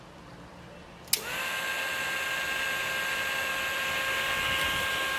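Homemade mini siren, a small DC motor spinning a vaned rotor inside a plastic cup with holes, switched on with a click about one and a half seconds in. Its whine rises quickly to pitch and then holds a steady tone over the motor's whir.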